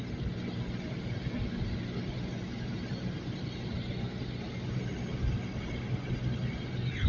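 Tractor diesel engine running steadily under way, heard from on board with a rush of wind; it cuts off abruptly just before the end.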